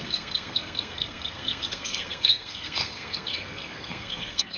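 Small birds chirping: a quick, steady run of short high chirps, several a second, with a couple of louder calls about halfway through.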